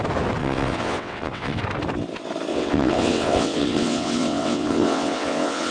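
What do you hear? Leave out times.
A 2023 KTM 250 SX-F's four-stroke single-cylinder engine revving up and down as the rider works the throttle around a motocross track, the throttle shut off briefly a few times, with wind rushing over the camera microphone.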